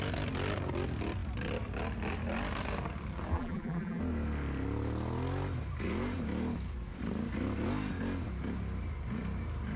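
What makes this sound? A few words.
ATV engine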